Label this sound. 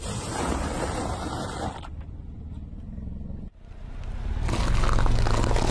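car tyre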